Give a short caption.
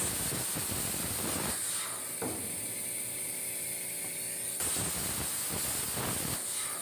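CNC plasma cutter with a 60 A plasma power source cutting thin aluminium sheet: a loud, steady rushing hiss of the arc and compressed air.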